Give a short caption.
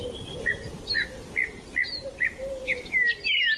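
Small birds chirping and trilling almost without pause.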